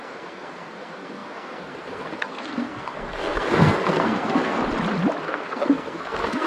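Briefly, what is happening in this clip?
River water flowing.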